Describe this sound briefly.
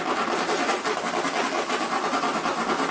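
Pencil scratching on a stretched canvas.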